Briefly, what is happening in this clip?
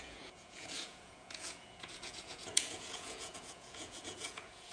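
Work on wooden handle scales: a hacksaw cuts through the wood in runs of back-and-forth strokes with short pauses, and a hand file rasps across the wood.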